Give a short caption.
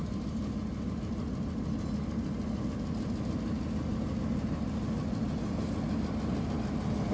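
Santa Fe EMD GP9u switcher locomotive's diesel engine running steadily as it pulls a cut of refrigerator boxcars past, with the cars rolling on the rails.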